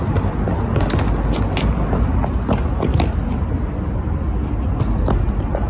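Irregular taps and scuffs of a football being touched and dribbled on stone paving, mixed with trainer footsteps, over a steady low outdoor rumble. The sharpest knock comes near the end.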